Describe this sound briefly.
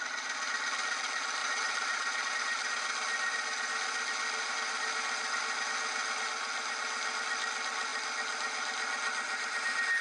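Oil-film friction testing machine: after a few clicks.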